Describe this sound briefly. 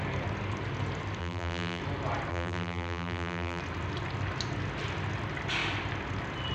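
Pot of meat and tomato stew simmering on the stove, bubbling softly with a few faint pops, over a steady low hum.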